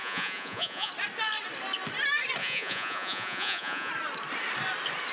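Basketball being dribbled on a hardwood court, the bounces landing roughly once a second, over the steady noise of an arena crowd.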